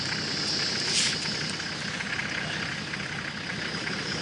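A vehicle engine idling steadily in the background, giving a low even hum. A thin high hiss sits over it at the start and again near the end, with one sharp click about a second in.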